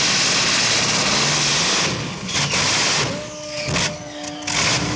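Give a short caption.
Modified pulling tractor's engine running flat out under load during a pull, a loud steady roar.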